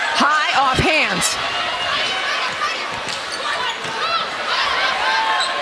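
Volleyball rally on a hardwood court: sneakers squeaking in short chirps, a sharp hit of the ball about a second in, over a steady arena crowd.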